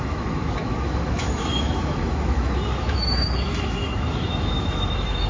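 Dal vadas deep-frying in a large iron kadai of hot oil, a steady sizzle, with a slotted steel ladle clinking against the pan a couple of times, over a steady low road-traffic rumble. A faint high squeal runs through the second half.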